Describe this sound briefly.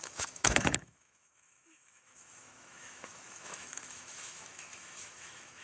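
Handling noise on the recording phone.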